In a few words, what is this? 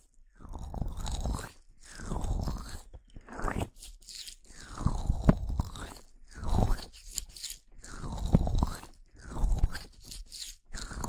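hands rubbing microphone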